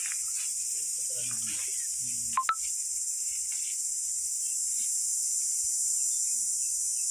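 Steady high-pitched insect drone, with faint voices in the distance. About two and a half seconds in, two sharp clicks a split second apart are the loudest sounds.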